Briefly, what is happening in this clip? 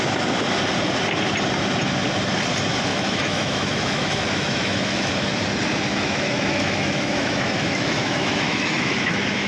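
Crawler bulldozers working close by: a diesel engine running, with the rattle of steel tracks, loud and steady.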